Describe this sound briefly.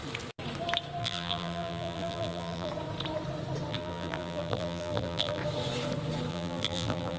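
Crickets deep-frying in hot oil in a wok: a steady sizzle with frequent sharp pops and crackles.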